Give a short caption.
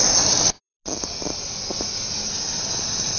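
Model railway steam locomotive and its freight wagons running on the layout track: a steady high whirring hiss from the small motor and the wheels on the rails.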